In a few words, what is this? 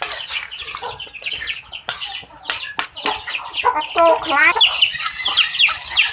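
chicken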